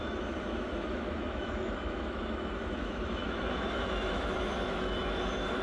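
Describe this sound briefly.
Diesel locomotives at the head of a coal train running as they approach, a steady engine drone growing gradually louder.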